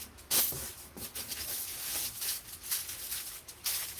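Plastic packaging rustling and crinkling as it is handled, with a sharp, louder crackle about half a second in, over a low steady hum.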